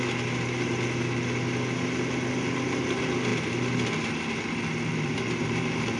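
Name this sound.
blender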